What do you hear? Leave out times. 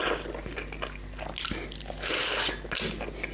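A person biting and chewing puri (fried bread) dipped in chicken curry, heard close up. Crunches and chewing sounds come at irregular intervals.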